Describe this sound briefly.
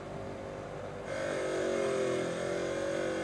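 Bench grinder's wire brush wheel spinning while a small engine valve is pressed against it in repeated spells to clean it. Each time, a harsh scratching rises over the motor's hum, and the hum sags slightly in pitch under the load.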